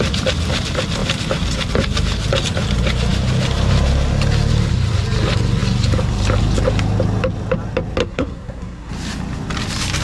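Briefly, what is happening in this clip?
Puffed rice being mixed by hand with a spoon in a plastic mug.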